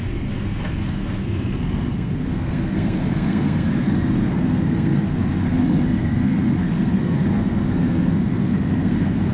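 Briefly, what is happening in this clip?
Cabin noise of a Boeing 767-300ER rolling out on the runway after landing.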